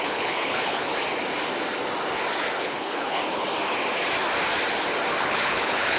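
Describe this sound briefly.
Model jet turbine engine running at a steady speed.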